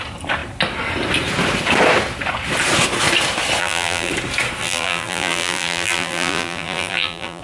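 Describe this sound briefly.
A person chewing and biting seafood boil food, with many small wet clicks and smacks.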